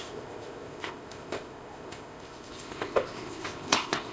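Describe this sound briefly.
Water running from a kitchen tap.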